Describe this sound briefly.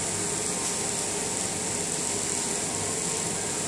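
Automated pick-and-place machine with Ezi-Servo driven axes and a belt conveyor running continuously: a steady mechanical hum and whine with a constant high hiss.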